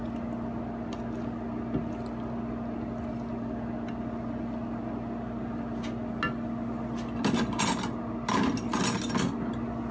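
Sautéed vegetables sizzling softly in a frying pan over a steady low hum, with a wooden spatula scraping and knocking against the pan in a short flurry near the end.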